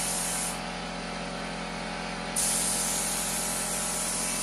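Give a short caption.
Compressed-air spray gun spraying tinted lacquer: a faint hiss of air and atomised finish in three trigger pulls.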